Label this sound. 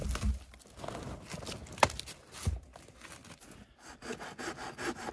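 hand saw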